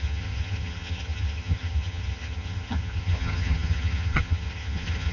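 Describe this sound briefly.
Dog sled running along a packed snow trail behind its dog team: a steady rattle and hiss of the sled over the snow.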